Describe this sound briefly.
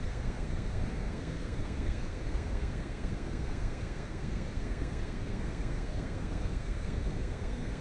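Steady, loud low rumbling noise with no distinct clicks or knocks.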